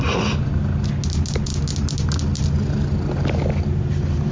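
A short rustle, then a quick run of light clicks and crackles lasting about a second and a half, over a steady low hum, as a cat is petted and moves about.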